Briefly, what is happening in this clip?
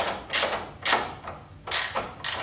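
Ratchet wrench clicking as the bolts of a BMW E30's radiator support bracket are run down.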